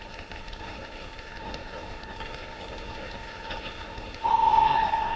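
A steam locomotive passing with loud, steady running noise. About four seconds in, its whistle sounds: one long, steady note that carries on past the end.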